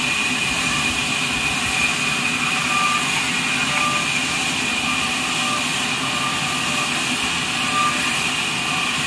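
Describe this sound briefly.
Horizontal band sawmill running steadily, a constant mechanical hum with a high whine held at one pitch.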